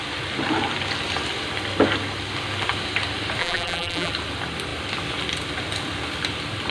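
Chicken pakodi deep-frying in hot oil in a kadai: a steady sizzle scattered with small pops, with a few sharper clicks as a metal spoon scoops fried pieces out of the oil.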